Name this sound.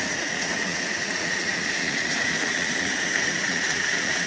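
rain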